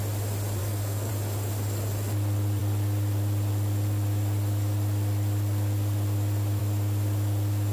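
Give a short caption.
Steady drone of a KC-130J Hercules tanker's turboprops as heard inside the cabin: a deep, constant propeller hum over engine and airflow hiss. The hum changes slightly in tone several times.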